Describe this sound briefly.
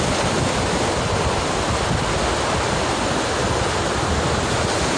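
Surf washing onto a sandy beach, with wind rushing over the microphone.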